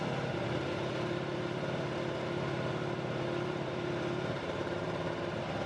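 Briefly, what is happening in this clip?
Honda RA618H 1.6-litre turbocharged V6 in a Toro Rosso STR13 Formula 1 car running loud and steady at a held engine speed while being warmed up.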